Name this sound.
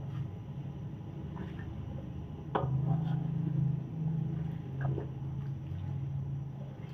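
spatula and wok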